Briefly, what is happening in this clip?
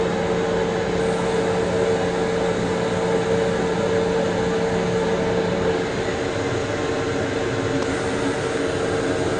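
Steady interior noise of an LIRR M7 electric railcar heard from inside its small restroom: an even rumble under a constant mid-pitched hum.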